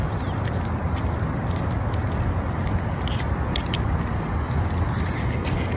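Wind buffeting a phone's microphone, a steady low rumbling noise with a few faint ticks.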